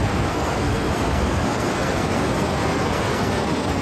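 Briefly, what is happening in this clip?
Loud, steady rush of Montmorency Falls, an 83-metre waterfall: falling water making a dense, even noise with no pauses.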